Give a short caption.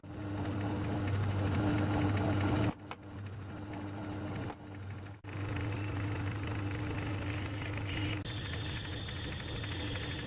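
Myford lathe running under power.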